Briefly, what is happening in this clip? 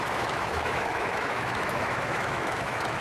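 Applause from a seated audience of legislators.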